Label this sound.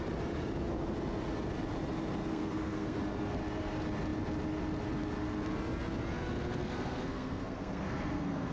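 snowmobile engine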